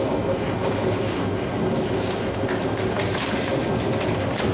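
Salt pouring from a plastic bag into a paper cup, with the bag crinkling and the grains hissing and ticking, over a steady low background hum.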